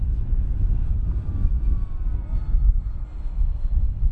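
Electric motors and propellers of an FMS 1700mm F7F Tigercat twin RC plane buzzing as it flies past, the pitch falling about one and a half seconds in, over a loud low rumble.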